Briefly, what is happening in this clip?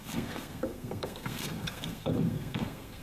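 Axe blade paring and shaving old wood from the bevelled scarf end of a wooden boat plank.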